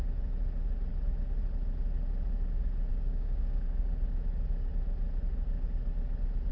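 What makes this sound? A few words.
car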